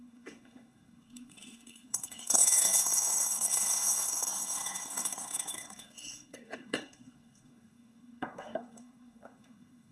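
Dried peas poured into a ceramic bowl: a steady pour for about three and a half seconds, followed by a few light clinks against the bowls.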